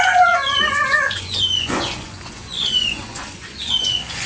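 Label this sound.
rooster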